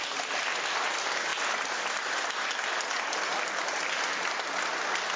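A small crowd of spectators applauding, with steady clapping throughout.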